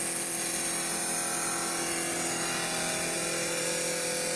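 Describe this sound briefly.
CNC wood lathe turning a wooden spindle: a steady machine whine with the hiss of the cutter shaving the spinning wood.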